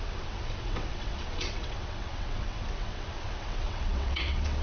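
A few light clicks and taps of small parts being handled and fitted on a supercharger and intake assembly, the loudest two near the end, over a low steady hum.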